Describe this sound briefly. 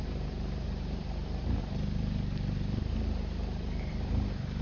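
Hummingbird wings humming as it hovers.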